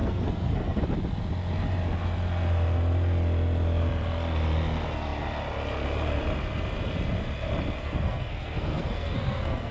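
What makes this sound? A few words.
motorcycle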